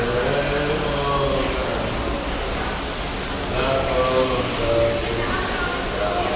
Sofia, Bulgaria, Metro 'Serdika' - Blind busker
Blind man singing in the metro passage. Binaural recording.